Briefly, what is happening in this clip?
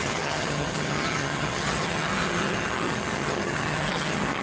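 Steady street-traffic noise with a low hum.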